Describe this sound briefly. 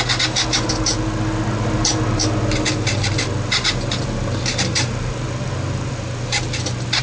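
Two hobby RC servos in a pan-tilt mount buzzing and clicking in short bursts of gear chatter as they jog the camera to follow a colour-tracked target, over a steady low hum.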